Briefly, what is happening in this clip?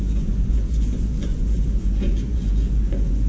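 A steady low rumble throughout.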